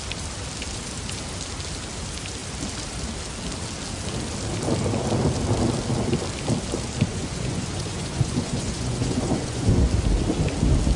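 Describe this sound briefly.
Steady rain falling.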